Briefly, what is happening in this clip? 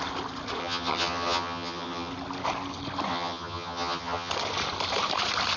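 Lake water splashing and lapping in the shallows at the shoreline as a dog wades through it.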